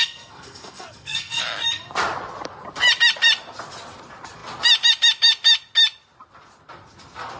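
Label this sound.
parakeet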